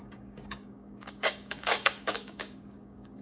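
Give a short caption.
Masking tape being handled and pressed around a balloon's neck on a paper plate: small crinkles, taps and scrapes.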